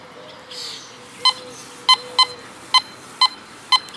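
Teknetics Omega 8500 metal detector beeping as its coil passes over a buried target: short, identical high beeps about twice a second, starting about one and a half seconds in. The detector reads the target in the 80s, the dime-quarter range.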